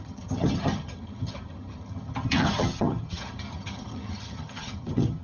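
A few knocks and thumps from a wooden interior door as a cat perched on its top edge jumps down, the loudest cluster about two seconds in.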